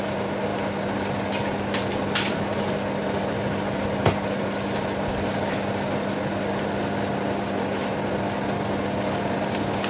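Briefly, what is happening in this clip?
Flat rice noodles (kway teow) heating in a nonstick frying pan with a faint steady sizzle over a low steady hum.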